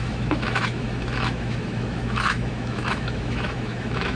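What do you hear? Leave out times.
Crunching and chewing of a Pringles potato crisp in the mouth: a string of short, irregular crunches.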